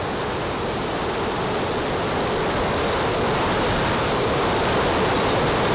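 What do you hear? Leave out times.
Steady rush of air and jet noise heard from a camera riding on a 1/4-scale RC English Electric Lightning with twin JetCat P120 gas turbines in flight.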